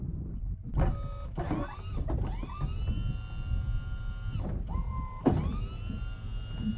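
Electric power unit of a Sno-Power plow whining in about five separate runs, each rising in pitch as the motor spins up and then holding steady, while the blade's wings and angle are moved. A low engine rumble continues underneath.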